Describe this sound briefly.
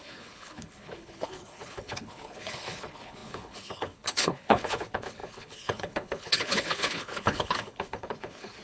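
Drain inspection camera's push cable being fed off its reel into a 40 mm sink drain pipe, in spurts: bursts of fast clicking and rattling, with a few sharp single clicks in between.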